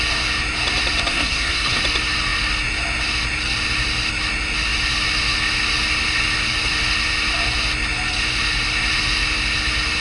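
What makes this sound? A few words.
background noise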